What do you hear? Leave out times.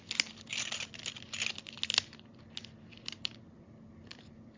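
Thin clear plastic jewelry bags crinkling and tearing as they are handled and opened, in irregular bursts with short pauses between them.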